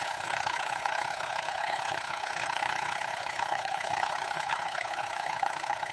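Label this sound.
tractor engine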